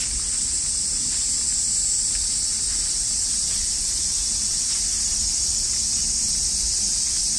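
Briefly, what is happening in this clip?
Steady high-pitched drone of insects, over a low rumble.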